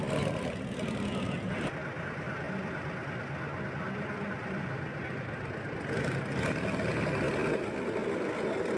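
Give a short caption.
Heavy vehicle engines running under load in a tank-versus-tractor tug of war: a tracked armoured vehicle's engine and a tractor's, with crowd voices.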